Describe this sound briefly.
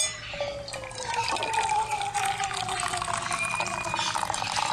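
Hot coffee poured from a lidded titanium pot into an enamel camping mug.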